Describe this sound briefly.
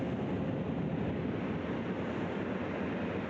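Car wash air-dryer blowers running: a loud, steady rush of air with a faint steady hum, heard from inside the car.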